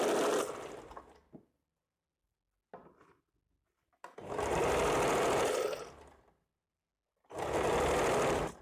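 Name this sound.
sewing machine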